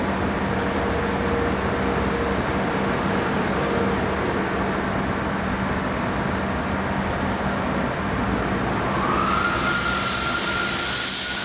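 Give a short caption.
Drive-through truck wash spraying high-pressure fresh water over a heavy truck and its chassis: a steady low hum.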